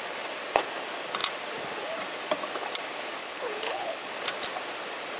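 Large log band saw running with a steady hissing rush, with several sharp knocks from the timber being shifted on the carriage and a short wavering whistle about four seconds in.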